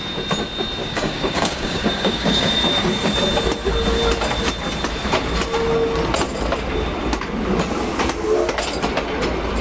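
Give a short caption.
NZR W class 2-6-2T steam tank locomotive working a train past at close range.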